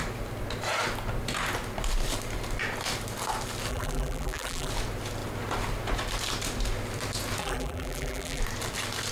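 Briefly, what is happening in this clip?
Foil wrapper of a trading-card pack being torn open and crinkled by hand.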